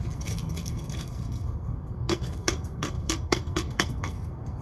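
Plastic Rescue wasp trap being handled as its inner cone is worked out: a quick run of about eight sharp plastic clicks and taps, roughly four a second, starting a little over two seconds in. A steady low rumble runs underneath.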